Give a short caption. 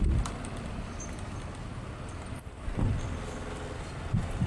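Riding noise of a Suzuki Avenis 125 scooter heard through a phone in a mirror-mounted holder.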